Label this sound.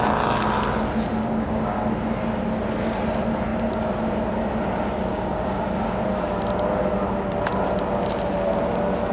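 powerboat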